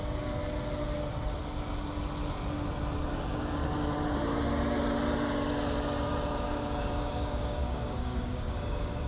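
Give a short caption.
Electric motor whine of a Heng Long Atlantic radio-controlled yacht running on the water.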